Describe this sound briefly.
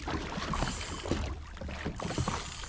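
Sea water lapping and slapping irregularly against the hull of a drifting jet ski, with gusts of wind rumbling on the microphone.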